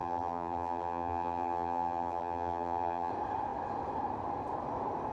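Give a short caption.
London Underground 2009 Tube Stock train running through a tunnel, heard from inside the carriage.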